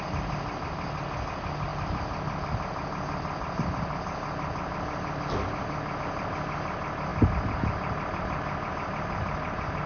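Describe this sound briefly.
Stewart & Stevenson M1078 military truck's diesel engine running steadily as the truck drives across a field, heard at a distance, with a few sharp knocks along the way.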